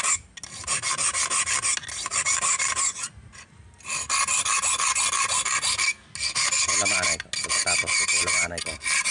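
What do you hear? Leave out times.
Flat steel hand file rasping back and forth across the tip of a stainless steel wire, filing it to a point to form a hand-made fishing hook and its barb.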